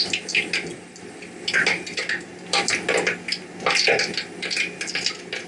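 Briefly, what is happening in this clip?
Rice paper being dipped in a bowl of water and handled at the counter: small irregular splashes, drips and clinks of dishes, with a faint steady hum underneath.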